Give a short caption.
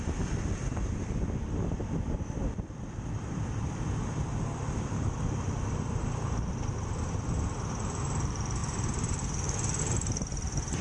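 Motorcycle engine running while riding through town traffic, with wind and road rumble on the microphone.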